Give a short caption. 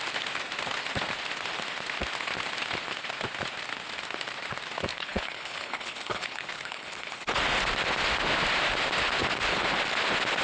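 Steady rain falling through forest, with many close drops heard as separate sharp ticks.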